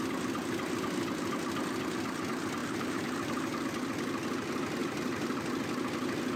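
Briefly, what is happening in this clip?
Mirrlees Blackstone medium-speed diesel engine running steadily at an even speed, a loud continuous mechanical clatter with no change in pace.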